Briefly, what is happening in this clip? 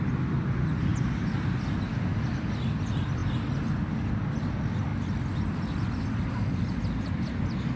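Steady low rumble of motor vehicle noise, even throughout.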